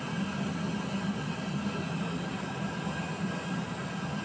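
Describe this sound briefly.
Gulab jamun deep-frying in a large karahi of ghee: a steady, loud bubbling sizzle with a low rumble underneath.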